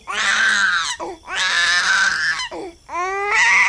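Baby crying loudly in three long wails, the last one rising in pitch.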